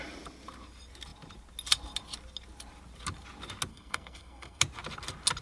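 Scattered small clicks and rattles of plastic parts and wiring being handled and pushed into the steering column's clock spring housing, a few sharper clicks standing out.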